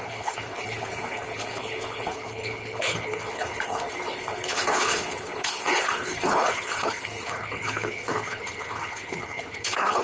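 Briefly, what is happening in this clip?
Metal spatula stirring thick mutton korma gravy in an aluminium pressure cooker, scraping along the pot and giving several sharp clinks against its sides, over a steady low hum.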